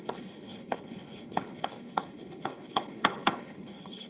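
Chalk on a blackboard as a line of text is written: about a dozen sharp, irregularly spaced taps with faint scraping between them. The taps stop shortly before the end.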